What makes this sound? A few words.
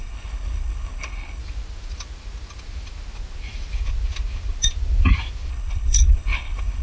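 breaker bar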